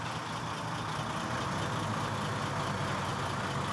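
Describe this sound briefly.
Heavy diesel dump truck engines running steadily.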